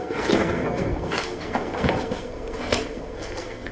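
Low, muffled voices and scattered knocks and rustles of people moving and handling things, picked up by a handheld camera, with one sharper knock about three seconds in.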